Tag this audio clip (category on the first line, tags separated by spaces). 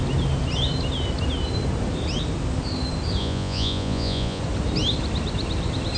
Soundscapes > Nature
greattit calm leaves field-recording ambience forest Quercus wind nature birds Pinaceae atmosphere background ambient Oak